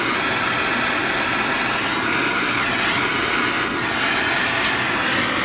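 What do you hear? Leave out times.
Gas soldering torch burning with a steady hiss while heating a brass key-guard foot and the saxophone body to flow soft solder into the joint. Its tone wavers now and then.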